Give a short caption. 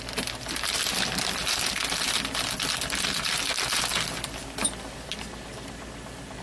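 Plastic crinkling as small bolts, washers and bagged parts are handled with gloved hands, with a few light clicks.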